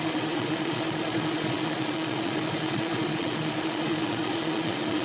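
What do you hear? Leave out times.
Steady cockpit noise of a Cessna Citation Excel business jet rolling along the runway after landing: its rear-mounted turbofans and air systems give a constant hiss with one steady hum.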